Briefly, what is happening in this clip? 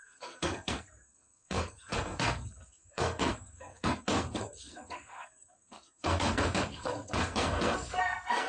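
Gloved punches landing on a hanging heavy bag in quick combinations of several hits, with short pauses between combinations.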